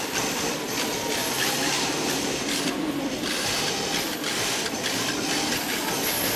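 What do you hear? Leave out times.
Onboard sound of an RC drift car: the electric motor and gears whine, rising and falling with the throttle, over a steady hiss of hard drift tyres sliding on a smooth floor.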